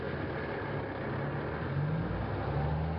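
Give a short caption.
Truck engine accelerating past.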